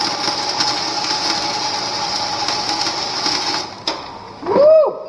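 Arc welder crackling steadily for about four seconds, then stopping, as studs are welded onto the ends of broken exhaust manifold studs so that they can be turned out. A single click follows, then a short rising-and-falling tone near the end.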